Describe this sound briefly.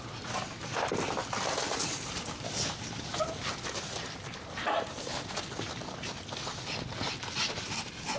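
Several small dogs playing in snow: crunching and scuffling through the snow, with a few brief dog vocalizations.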